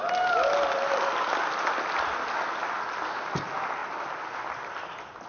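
Audience applauding, with a short cheer from a voice or two near the start; the applause swells quickly and then slowly dies away.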